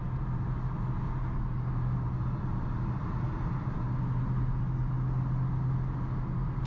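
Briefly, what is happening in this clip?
Dodge Charger Daytona 392's 6.4-litre HEMI V8 running at highway cruising speed, heard from inside the cabin over steady road and tyre noise.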